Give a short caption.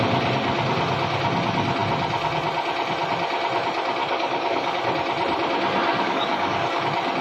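Air compressor running steadily, with the air hiss of a spray gun laying clear coat on a car panel.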